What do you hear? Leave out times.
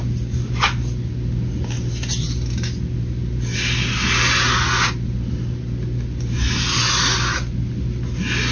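Clear tape being laid and rubbed down by hand over a stencil sheet.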